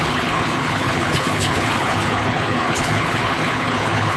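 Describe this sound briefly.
Automatic film packaging machine wrapping bully sticks, running with a steady mechanical hum and a scatter of sharp clicks.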